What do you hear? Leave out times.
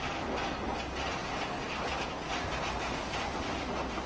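Earthquake shaking: a steady deep rumble with continuous rattling and clattering.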